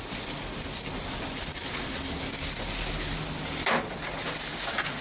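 Soft, steady wet rustle of a silicone pastry brush spreading oil over the skin of a whole raw fish, with one sharp click a little before four seconds in.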